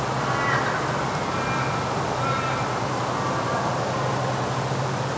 wind in leaves, birds and distant traffic from south-western highway
Argyle WA, Australia, 21 November 2009